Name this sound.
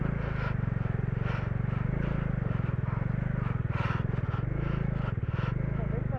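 motorcycle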